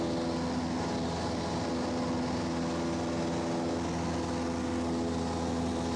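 Cessna light aircraft's engine and propeller droning steadily in flight, heard from inside the cabin, with an even, unchanging pitch.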